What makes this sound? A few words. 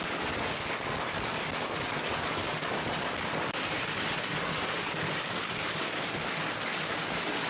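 firecracker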